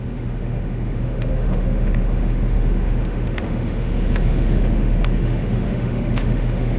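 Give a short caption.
Storm wind and rain heard from inside a car cabin.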